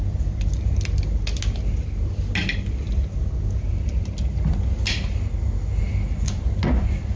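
Raw crab being broken apart by hand: a scattering of sharp cracks and clicks of shell as its small legs are snapped off, over a steady low hum.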